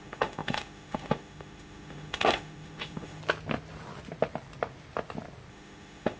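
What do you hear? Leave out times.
Gloved fingers crumbling dry, chalky powder chunks onto a plate: soft irregular crunches and crackles.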